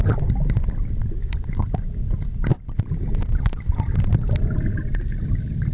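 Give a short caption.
Underwater sound picked up by a swimmer's moving camera: a loud, low rumble of water rushing against the camera, with scattered sharp clicks and knocks throughout.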